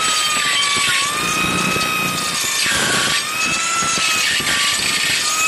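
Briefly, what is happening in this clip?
Electric hand drill clamped in a track-drilling jig, its motor running with a steady whine as the bit bores into steel. The pitch sags and wavers under load.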